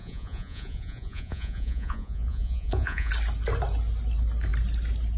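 Soapy water sloshing and splashing in a sink as hands lather and rub a young monkey's wet fur, with a run of brief splashes from about two and a half seconds in, over a low steady hum.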